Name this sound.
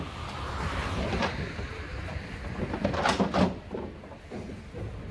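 livestock trailer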